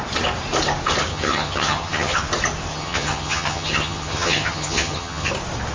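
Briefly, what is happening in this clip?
Alaskan Malamute lapping water from a bowl.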